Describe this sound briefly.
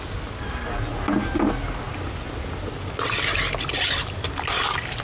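Coconut milk pouring and splashing into a steaming pot of simmering bananas.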